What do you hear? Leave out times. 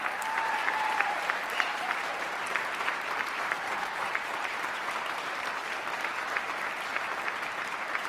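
Audience applauding.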